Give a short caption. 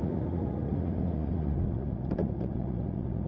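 Honda CB650R's inline-four engine on its stock exhaust, heard from onboard: running at low, gently varying revs.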